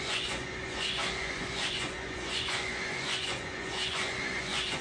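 Home-built model beam engine running on air blown from a vacuum cleaner, its cylinder exhausting in regular puffs about twice a second over the steady hum of the vacuum cleaner.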